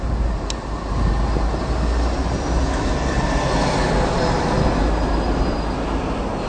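Outdoor traffic noise with a steady low rumble, swelling and easing off around the middle as a vehicle passes.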